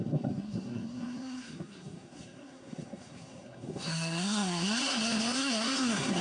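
Losi 5ive T 1/5-scale RC truck's two-stroke petrol engine running. Its note drops back about one and a half seconds in, then from about three and a half seconds in it gets louder, revving up and down repeatedly as the throttle is worked.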